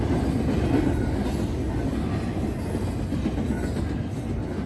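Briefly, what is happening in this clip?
Double-stack container well cars of a freight train rolling past close by.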